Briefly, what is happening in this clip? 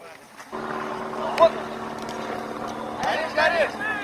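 Soccer players shouting short calls across an outdoor pitch.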